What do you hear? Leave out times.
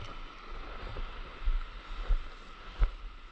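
Whitewater from a broken wave washing steadily around a stand-up paddleboard as it rides in, with wind buffeting the microphone.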